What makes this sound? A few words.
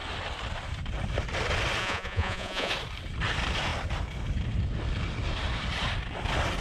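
skiing wind noise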